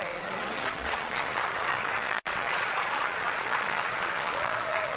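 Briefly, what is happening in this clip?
A crowd in a large hall applauding, with many voices talking and calling out over the clapping.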